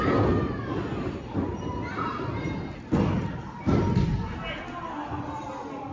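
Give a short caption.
Heavy thuds on a wrestling ring's mat.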